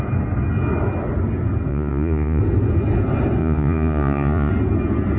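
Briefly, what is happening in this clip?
Boeing 737-800 jetliner climbing out overhead after takeoff, its two CFM56-7B turbofan engines running at climb power.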